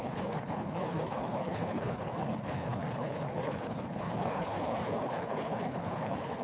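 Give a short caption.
Motorcycle riding at highway speed, heard from the saddle: a steady, loud rush of wind and road noise that does not let up.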